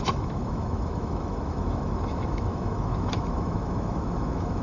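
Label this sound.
background noise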